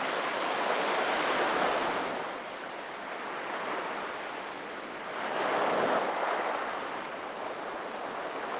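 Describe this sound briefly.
Small sea waves breaking and washing over a pebble beach.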